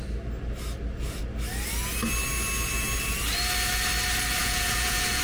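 Cordless drill spinning up with a rising whine about two seconds in, then running steadily with its bit pressed against a rivet, with a sharp click just after it starts and a change in its pitch about halfway through. It is an attempt to drill out the rivets of the old vent fan's motor mount that makes little headway.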